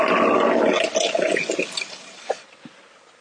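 Wet clay and slip squelching under the potter's hands at the wheel, with small clicks and a faint steady tone underneath. It fades out about two and a half seconds in, leaving near silence.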